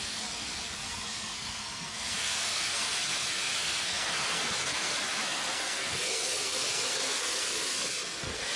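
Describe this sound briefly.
LNER A3 Pacific steam locomotive Flying Scotsman hissing loudly as steam pours out around its front end.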